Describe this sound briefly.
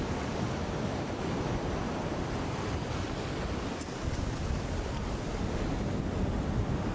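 Sea waves breaking and washing up the shore in shallow surf, a steady loud noise, with wind buffeting the microphone.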